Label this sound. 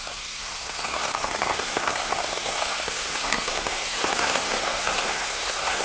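soda fizz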